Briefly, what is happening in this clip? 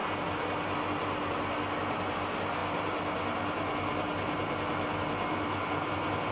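Small CNC lathe (320 × 750) running, its spindle turning a workpiece as the tool cuts with coolant flowing: a continuous machine whir with a steady hum.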